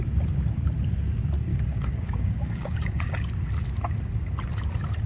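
Wind rumbling steadily on the microphone, with faint splashes from a hooked catfish thrashing at the surface of the river beside the bank.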